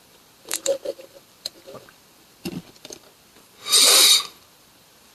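One sniff through the nose, about half a second long, from someone with rhinitis; a few faint clicks come before it.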